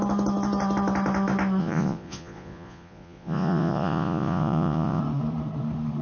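A woman hums a held note while rapid plastic clicking sounds as she searches through a case of small diamond-painting drill bottles. After a short pause she hums again, a long note slowly falling in pitch.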